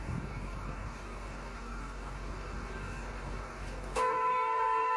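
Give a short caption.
Loaded freight hopper cars rolling slowly past, a steady noise of wheels on rail.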